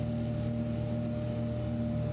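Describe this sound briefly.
Light aircraft's piston engine and propeller droning steadily in cruise, heard from inside the cabin.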